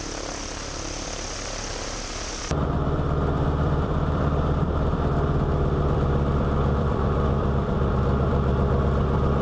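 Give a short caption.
A North American NA-64 Yale's Wright R-975 Whirlwind nine-cylinder radial engine running steadily at low taxi power. It is loud from inside the cockpit.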